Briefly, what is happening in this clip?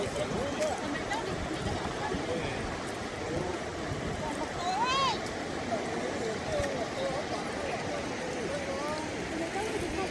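Steady rush of surf washing on the shore.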